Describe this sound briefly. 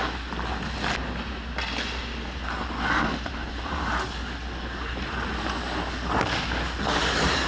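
Ice hockey play close to the goal: skate blades scraping and cutting the ice, with sharp clacks of sticks and puck scattered throughout.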